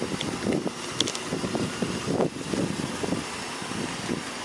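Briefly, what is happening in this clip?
Wind buffeting the microphone in uneven gusts.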